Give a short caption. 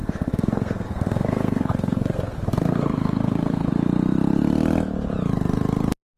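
Motorcycle engine running at low revs with a steady pulsing beat.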